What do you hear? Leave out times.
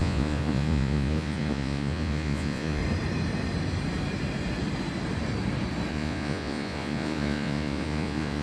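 Intermodal freight train's cars rolling past at track speed.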